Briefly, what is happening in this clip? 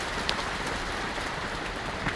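Hailstones falling and striking surfaces: a dense, steady clatter of countless small impacts.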